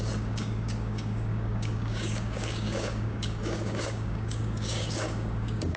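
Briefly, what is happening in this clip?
Close-miked eating: wet squishing, tearing and chewing of braised sheep's head meat pulled off the bone by hand, with many short smacks and clicks, over a steady low hum.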